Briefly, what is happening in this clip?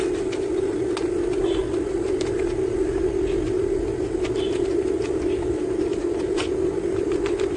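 Scattered clicks and scrapes from a cordless drill being handled while a bit is fitted into its keyless chuck.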